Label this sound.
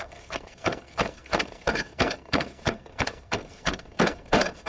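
mortar and pestle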